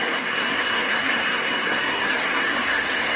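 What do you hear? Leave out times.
Countertop blender motor running steadily, a whir with a faint hum, as it emulsifies egg and oil into mayonnaise.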